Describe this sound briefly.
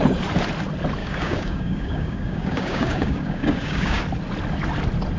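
Water rushing and splashing along a fishing kayak's hull as it moves through choppy sea, in repeated surges, with wind on the microphone.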